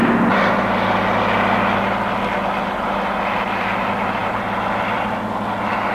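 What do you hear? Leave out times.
The diesel engine of a large Clark Michigan wheel loader, running steadily as it hauls rock, with a low, constant drone.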